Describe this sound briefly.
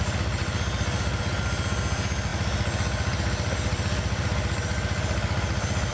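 An engine running steadily.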